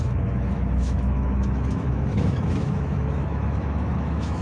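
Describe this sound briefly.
Cabin noise of a GAZelle Next A64R45 minibus on the move, its Evotech 2755A engine and tyres giving a steady low rumble.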